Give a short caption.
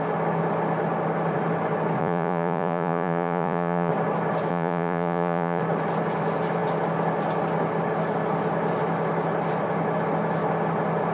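Underfloor diesel engine of a KiHa 200 series railcar heard from the cabin seat directly above it, windows closed: the engine runs at a steady, unchanging note.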